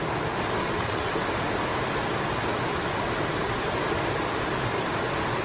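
Steady rush of flowing river water, with faint short high chirps in small groups of two or three.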